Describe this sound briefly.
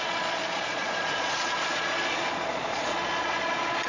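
Motor of a semi-scale RC Avro Vulcan model aircraft whining in flight, its pitch wavering.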